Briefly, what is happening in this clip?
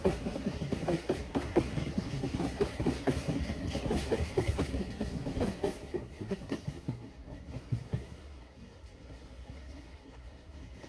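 Freight train hauled by a JR Freight EH200 electric locomotive passing at speed, its wagon wheels clattering rapidly over rail joints.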